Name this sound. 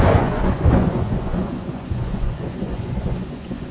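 thunderstorm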